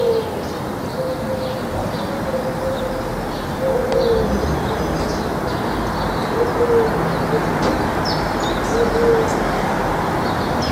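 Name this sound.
dove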